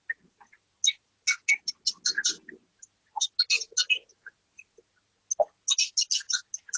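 Wire whisk clicking rapidly against the sides of a stainless steel saucepan as milk is whisked over the heat. The clicks come in quick runs with short pauses between them.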